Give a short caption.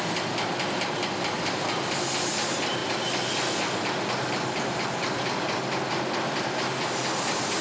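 Powered roundhouse turntable turning with the steam locomotive LMS Jubilee 45593 'Kolhapur' on its deck: a steady mechanical running rumble with a fine, even ticking and a few brief hissy swells.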